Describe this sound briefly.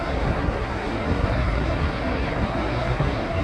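Czech class 123 electric locomotive running across the station tracks: a steady low rumble of wheels and running gear on the rails.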